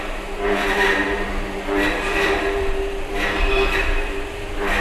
Malpartida de Cáceres, Cáceres, Spain - Sound supture - Self-oscillating guitar
Fluxus Sound sculpture (self oscillating motor on acoustic guitar). MS recording (Fostex FR2 LE + AKG Blue line 91/94)
12 September 2014, 11:14